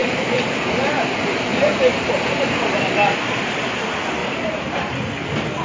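Muddy floodwater rushing across the ground in a steady, unbroken wash of noise, with faint voices mixed in.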